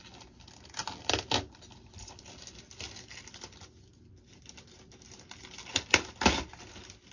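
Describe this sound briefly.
Plastic packaging bag rustling and crinkling as a foam model-aircraft part is unwrapped by hand.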